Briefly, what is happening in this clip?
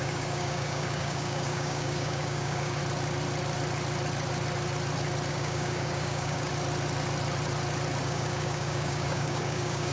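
Miniature railway locomotive engine running steadily.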